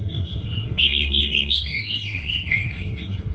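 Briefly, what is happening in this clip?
Orange-headed thrush singing loud, rapid, varied warbling phrases in long bouts.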